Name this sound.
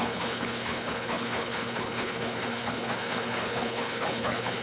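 dogs, treadmill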